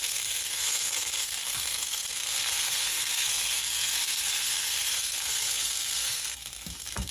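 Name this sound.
frying food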